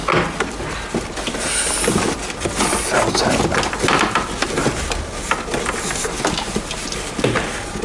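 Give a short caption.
Irregular clicks, taps and rustles of dashboard wiring and felt lining being handled and pulled out.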